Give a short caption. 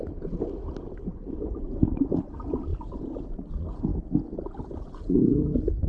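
Water heard through an underwater camera as a golden retriever dives to the bottom: a muffled low rumble with bubbling and many small clicks.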